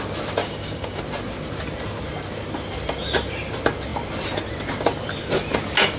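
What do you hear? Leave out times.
Scattered small metallic clicks and light scrapes as a tapered roller bearing's outer race, shrunk by TIG weld beads, is wiggled loose by hand in a lathe headstock bore.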